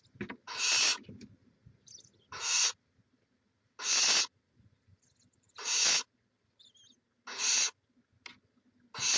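Barn owls in a nest box giving rasping, hissing calls: six hisses of about half a second each, roughly one every second and a half.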